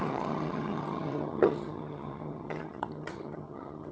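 A few short, light clicks from handling, the clearest about one and a half seconds in, over faint steady room noise.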